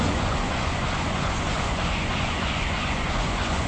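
Tokaido Shinkansen bullet train passing through the station at high speed without stopping: a loud, steady rushing noise from low rumble to high hiss.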